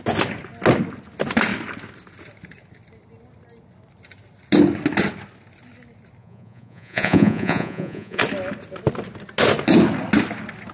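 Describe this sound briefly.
Sharp clacking blows of SCA rattan weapons striking wooden shields and steel armour during an armoured bout, in quick bursts of two to four hits with short pauses between.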